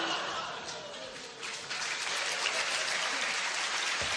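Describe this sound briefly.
Studio audience applauding.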